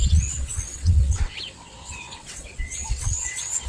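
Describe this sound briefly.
Wild birds chirping: a short, high, falling call repeated many times, with other calls alongside.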